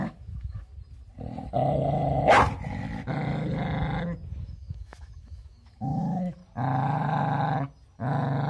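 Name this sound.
dog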